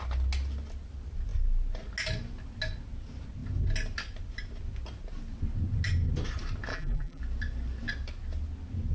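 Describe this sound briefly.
Irregular light clicks and taps of hand tools and small fittings being handled during electrical fitting work.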